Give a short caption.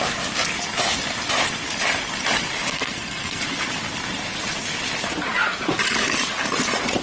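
Shovel blade chopping and scraping into dry soil: a run of irregular short strikes and scrapes with quieter gaps between the bursts of work.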